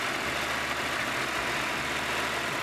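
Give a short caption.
Terraplane TD38 (Dongfeng) tractor's diesel engine running steadily as the tractor drives along, heard from the operator's seat.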